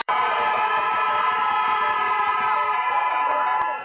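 Several horns blown together as one loud, steady, clashing blare held for over three seconds, some dropping out near the end. The audio cuts out for an instant just after the start.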